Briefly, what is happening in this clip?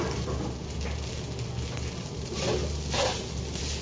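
Cooked rice stir-frying in a steel wok: a steady sizzle.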